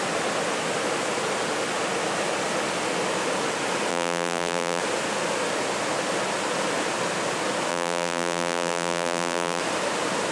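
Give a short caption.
Waterfall cascading over sloping rock ledges into a pool.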